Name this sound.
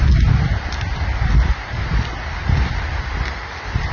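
wind noise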